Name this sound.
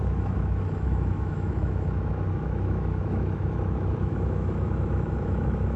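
plate compactor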